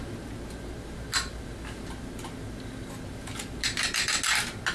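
Plastic and metal clicks from a Crosman C11 CO2 pistol being handled as its CO2 cap is screwed back on: one sharp click about a second in, then a quick run of clicks and rattles near the end.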